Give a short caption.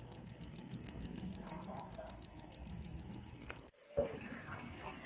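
Night insects, crickets, trilling steadily in a high, fast-pulsing chorus, with a few short lower calls now and then.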